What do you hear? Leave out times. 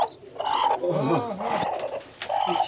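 Broody hen calling several times in low, wavering clucks and coos as she is lifted off her nest of newly hatched chicks, with short rustles and clicks from the straw and plastic crate.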